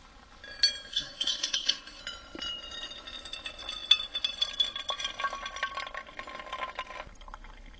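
Hot water poured from a kettle in a thin stream onto coffee grounds in a paper-lined pour-over cone. It is a faint trickle with a ringing tone that slowly falls in pitch; it starts about half a second in and stops about a second before the end.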